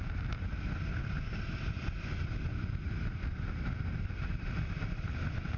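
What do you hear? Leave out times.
A KTM V-twin adventure motorcycle's engine running at road speed.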